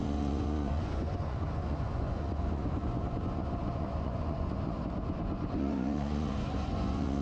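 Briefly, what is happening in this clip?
Sherco trials motorcycle engine under way, the revs climbing in several separate pulls of the throttle.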